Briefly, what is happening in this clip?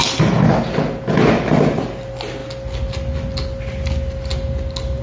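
Close-up eating sounds from hand-eating a meal.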